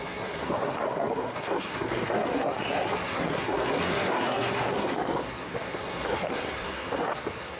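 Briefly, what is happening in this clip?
Storm waves breaking on rocks and concrete breakwater blocks in swelling surges of surf, with gusting wind on the microphone.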